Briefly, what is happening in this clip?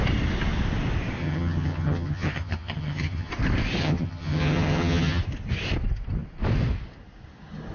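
Wind rushing over the microphone of the camera in a SlingShot reverse-bungee ride capsule as it swings and bounces through the air, rising and falling in gusts with a brief lull late on.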